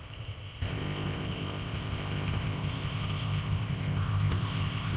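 A pickup truck's engine idling steadily and loudly, with a low, even hum; it gets suddenly louder about half a second in and then holds steady.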